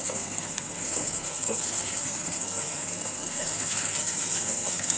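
Wooden spatula stirring thick chicken korma gravy in a non-stick kadai: soft scrapes and a few faint small pops over a steady high hiss.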